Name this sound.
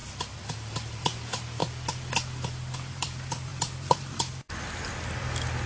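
chopping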